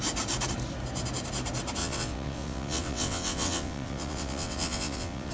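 Pencil sketching on sketchbook paper: several short, scratchy strokes with brief pauses between them as leg outlines are drawn.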